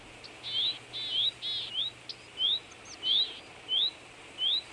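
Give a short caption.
Small songbirds singing and calling.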